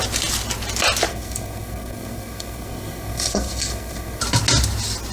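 Gloved hands patting raw meatloaf down into a foil pan lined in a slow cooker: soft handling noise with a few sharp clicks of the foil pan and liner, the loudest about half a second in and near the end, over a steady low hum.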